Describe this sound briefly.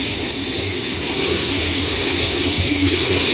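Ford Explorer V8 cruising on the road, heard through an outside-mounted action camera: steady wind and road noise over a low engine hum, with a faint tone that drifts slowly up and down in pitch as the speed changes.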